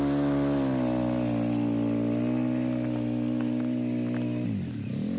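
CFMOTO CForce 450L ATV's single-cylinder engine running hard at steady revs under plowing load. The revs dip and pick up again about four and a half seconds in.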